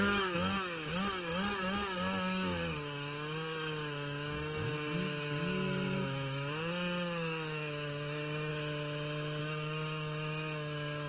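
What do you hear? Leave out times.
Large chainsaw at full throttle, cutting steadily through a big log.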